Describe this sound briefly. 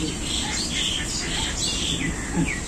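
Birds chirping and twittering: many short, overlapping high calls throughout.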